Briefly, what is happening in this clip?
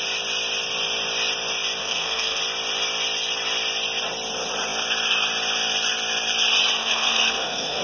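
Handheld soda blaster hissing steadily as it sprays baking-soda media against wood to strip off dried-on paint stripper residue, the hiss swelling briefly now and then. A steady motor hum runs underneath.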